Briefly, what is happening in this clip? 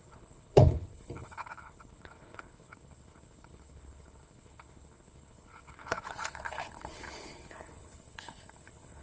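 Clear plastic hamster ball with a hamster running inside it, moving on carpet.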